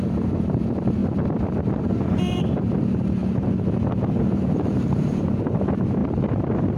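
Wind buffeting the microphone over the steady hum of a moving road vehicle, with a short, high horn toot about two seconds in.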